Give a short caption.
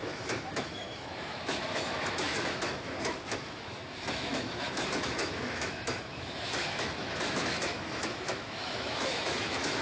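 Loaded covered hopper cars of a freight train rolling past close by, their steel wheels clattering steadily over the rail joints.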